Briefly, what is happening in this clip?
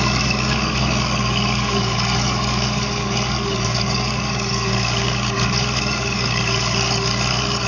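Engine of a Kangro crawler tractor running at a steady, even speed while it works through a flooded rice paddy, a constant low drone.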